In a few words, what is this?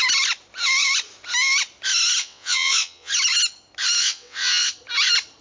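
green woodpecker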